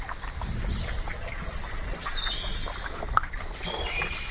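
Birds singing: runs of high whistled notes that step down in pitch, repeating about once a second.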